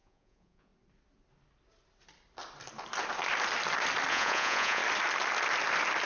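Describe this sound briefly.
A concert hall audience applauds.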